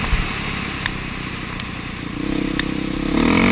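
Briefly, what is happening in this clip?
KTM dirt bike engine revving up in about four surges under acceleration, easing off between them, with a few sharp clacks.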